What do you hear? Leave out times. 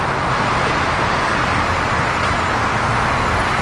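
Street traffic noise: a steady wash of passing cars with a low engine hum.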